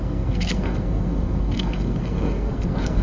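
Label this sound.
scissors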